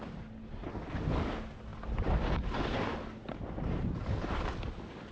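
Skis carving turns on snow, a hissing swell with each turn, about three in a row, over low wind rumble on the microphone.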